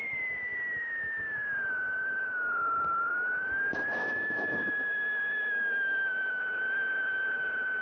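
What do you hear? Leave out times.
A Yaesu FT-290R transceiver in CW mode plays a received carrier from its speaker as a whistling beat-note tone over receiver hiss.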